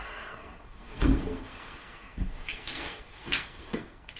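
A handful of light, separate clacks and taps of casino chips being set down and handled on a felt craps table.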